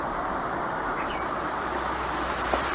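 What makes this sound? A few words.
burst water pipe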